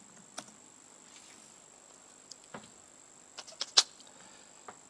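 Sparse, faint clicks of laptop keys being pressed, with a louder tap about four seconds in.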